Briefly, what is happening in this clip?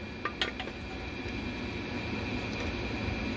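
Steady background hum with a few sharp metallic clicks and knocks.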